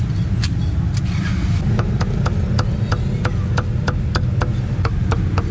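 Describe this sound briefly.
A meat cleaver chopping roast pork on a thick wooden chopping block.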